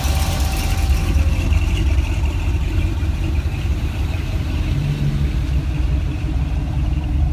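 Vehicle engines running with a low, steady rumble as cars drive slowly past: a hot rod roadster, then pickup trucks.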